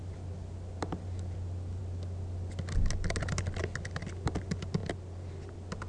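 Typing on a computer keyboard: a few separate key presses, then a quick run of keystrokes about two and a half seconds in lasting a couple of seconds, and two more near the end, over a low steady hum.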